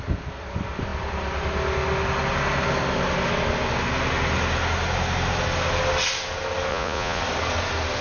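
Snowplow truck's engine running as it passes along the road, growing louder over several seconds and then falling away after a short hiss about six seconds in.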